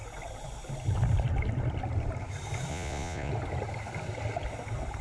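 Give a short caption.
Scuba diver breathing on a regulator underwater, heard muffled through a GoPro dive housing.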